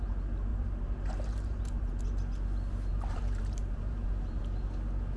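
Bare feet wading through shallow, cold lake water, with soft splashes at about a second and a half and again at about three seconds, over a steady low hum.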